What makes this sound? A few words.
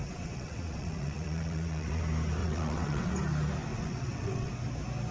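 engine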